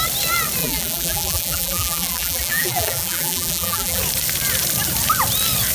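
Steady splashing hiss of ground-level fountain jets spraying onto a wet pebble-tiled floor, with many children's voices chattering and calling over it.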